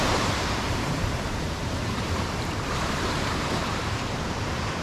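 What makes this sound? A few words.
waves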